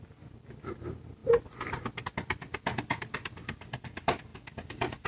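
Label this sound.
patting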